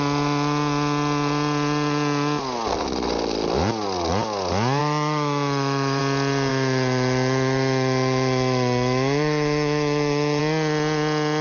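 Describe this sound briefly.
A two-stroke gas chainsaw runs at full throttle, bucking logs in long cuts. Its pitch sags a little under load.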